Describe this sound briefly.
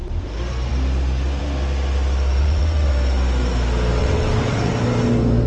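Diesel engine of a John Deere compact wheel loader running as the machine drives forward, a steady low rumble with an engine note that rises and falls.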